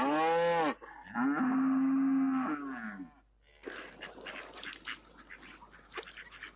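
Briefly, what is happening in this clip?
Cattle mooing: three long, drawn-out calls.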